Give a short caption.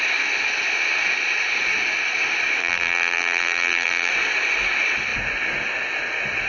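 Steady static-like hiss that steps up or down in level a few times, with a faint knock here and there.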